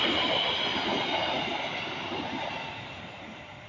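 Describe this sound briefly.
Diesel locomotive and the cars of a rescue train passing close by, wheels rolling and clattering on the rails.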